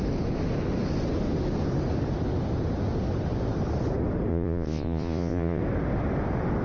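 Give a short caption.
Wind rushing over a camera microphone in wingsuit flight: a loud, steady buffeting noise, deepest in the low range.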